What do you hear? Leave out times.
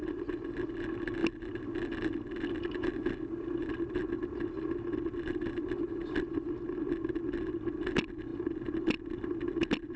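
Riding noise picked up by a camera mounted on a moving bicycle: a steady muffled hum of wind and tyres, broken by frequent sharp knocks and rattles as the bike rolls over bumps and paving joints.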